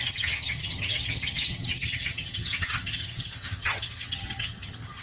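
Slices of sugar-water-dipped bammy frying in hot oil in a frying pan: steady sizzling made of many small crackles, with one louder crack about four seconds in.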